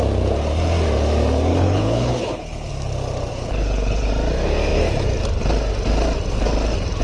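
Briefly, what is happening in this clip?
Dirt bike's single-cylinder four-stroke engine running under varying throttle, its pitch rising and falling.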